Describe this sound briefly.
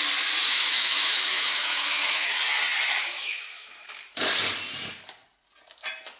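Cordless angle grinder cutting into the steel underside of a car.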